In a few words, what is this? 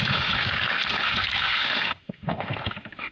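water pouring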